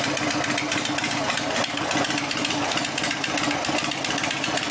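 Harley-Davidson Sportster V-twin idling steadily through straight drag pipes with no baffles, a loud, even train of rapid exhaust pulses.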